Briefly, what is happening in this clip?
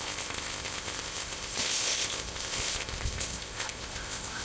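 Hands working thin wooden craft pieces and bamboo sticks: light scraping and clicking.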